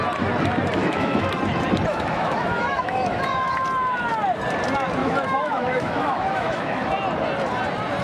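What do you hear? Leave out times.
Football crowd in the stands: many voices shouting and calling at once over a steady background din.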